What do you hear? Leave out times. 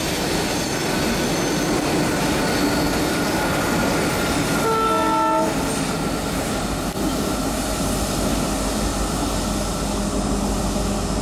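An Indian Railways WDP-4D diesel locomotive, with its EMD 16-cylinder two-stroke engine, approaching and running past at the head of an express, its engine hum building as it nears, under steady squealing from the wheels as the train slows to a halt.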